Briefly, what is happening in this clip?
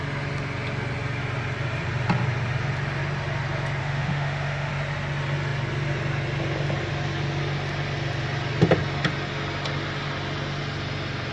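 Homemade egg incubator running with a steady hum and hiss, broken by a few short knocks.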